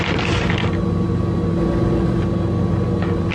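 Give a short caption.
Fat crackling and popping in a frying pan under slices of bread frying on low heat.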